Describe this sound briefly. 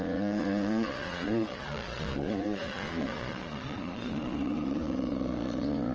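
Dirt bike engine under way on a trail, its pitch rising and falling again and again as the throttle opens and closes through the gears.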